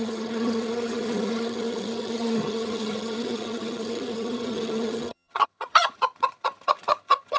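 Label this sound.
farm animals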